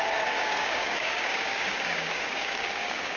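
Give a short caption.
Audience applauding and laughing after a joke.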